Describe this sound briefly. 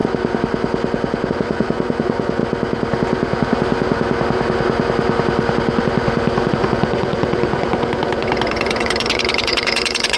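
Pneumatic moling tool hammering through the ground with a rapid, even beat, over a steady engine hum.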